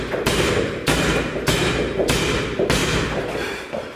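Boxing gloves striking a spring-mounted free-standing reflex bag in an even rhythm, about six hits a little more than half a second apart.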